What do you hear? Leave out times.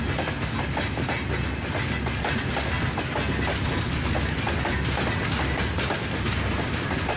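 Freight wagons rolling past, their wheels clicking over the rail joints in a quick repeating clickety-clack over a steady low rumble.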